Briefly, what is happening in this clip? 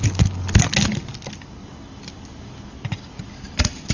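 A snap-off utility knife blade shaving and carving bars of soap.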